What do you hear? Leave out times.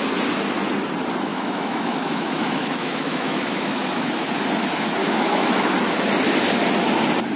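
Road traffic passing on wet asphalt: a steady hiss of tyres on the wet road mixed with the engines of passing trucks, cars and motorcycles.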